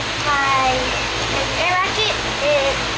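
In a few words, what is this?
wrench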